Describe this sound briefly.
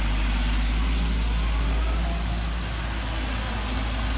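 Wheeled excavator's diesel engine running steadily under working load as it digs, its note shifting slightly up and down as the arm and bucket move.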